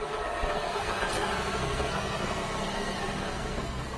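Steady low drone of a running engine or motor, with a faint click about a second in.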